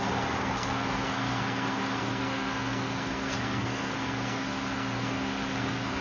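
A steady low machine hum with a few light clicks in the first half.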